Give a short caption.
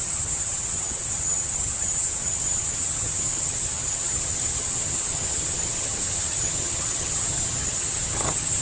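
Crickets chirping in a dense, steady, high-pitched chorus that runs without a break.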